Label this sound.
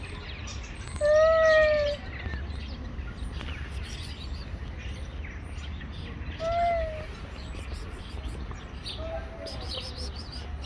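cat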